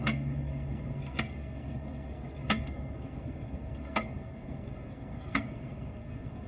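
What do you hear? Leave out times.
An engine idling steadily with a low hum.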